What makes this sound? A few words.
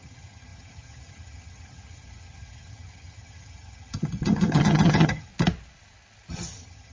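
spoon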